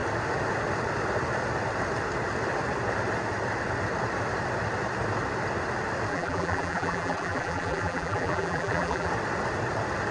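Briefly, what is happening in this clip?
Stream water rushing steadily over a sloping rock ledge into a pool, a small waterfall churning white water around the legs of a person in waders.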